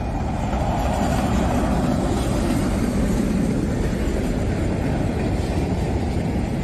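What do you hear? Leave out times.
A freight train's cars rolling past close by, autoracks and covered hoppers: a loud, steady noise of steel wheels running on the rails.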